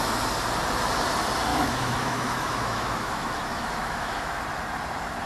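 Steady road traffic noise with a low engine hum that dies away about halfway through.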